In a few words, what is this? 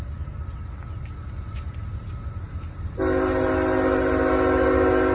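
train horn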